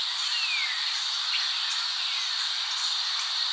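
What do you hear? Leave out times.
Steady high-pitched chorus of small calling animals.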